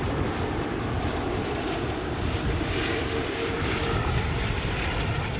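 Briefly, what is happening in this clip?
Jet airliner passing low on its landing approach.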